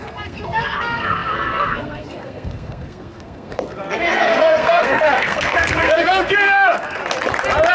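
A bat strikes the ball in one sharp crack about three and a half seconds in, then spectators break into loud shouting and cheering that lasts to the end.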